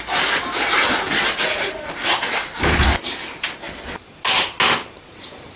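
Quick footsteps and scuffing on a wooden floor, a heavy thump about two and a half seconds in, then two sharp wooden knocks as an interior wooden door is pushed open, with a lighter knock near the end.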